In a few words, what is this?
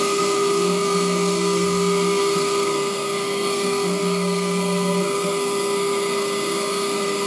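milling machine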